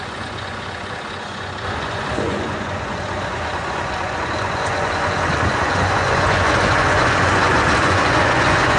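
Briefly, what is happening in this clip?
Scania R500 truck's V8 diesel engine idling steadily.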